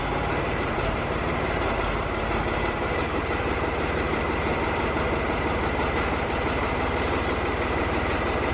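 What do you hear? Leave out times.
Farm loader tractor's engine running steadily.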